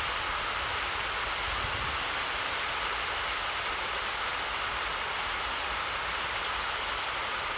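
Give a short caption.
Steady rushing outdoor background noise, an even hiss with no bird calls.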